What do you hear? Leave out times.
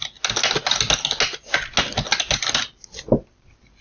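Computer keyboard typing.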